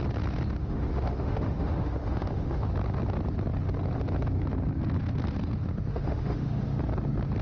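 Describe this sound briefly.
Kawasaki Vulcan 900 Classic's V-twin engine running steadily at highway cruising speed, with wind rushing over the microphone.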